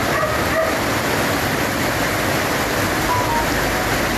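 Heavy rain pouring steadily, a dense even hiss.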